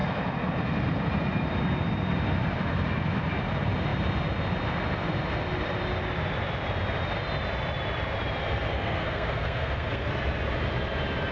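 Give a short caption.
Airbus A320 jet engines at takeoff thrust during the takeoff roll: a loud, steady roar with a high whine.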